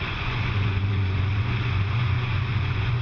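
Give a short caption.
Steady wind and road noise of a car driving along at speed, picked up by a camera mounted on the outside of the car, with a constant low hum underneath.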